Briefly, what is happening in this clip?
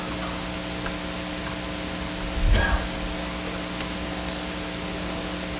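Steady electrical hum with a hiss underneath, a few constant low tones, from the microphone and sound system with nobody speaking.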